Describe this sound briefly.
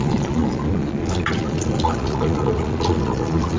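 Hot water poured from a plastic jug onto a whole piglet's skin in a stainless steel sink, splashing and running off into the sink with scattered drips and small splashes. The water is scalding the skin before roasting.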